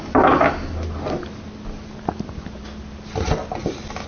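Tarot cards being handled as a card is slid off the front of the deck and tucked behind it. There is a short, loud scrape about half a second in, a few light clicks, and another scrape just after three seconds.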